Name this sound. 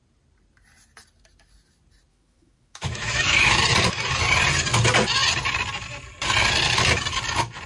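RC car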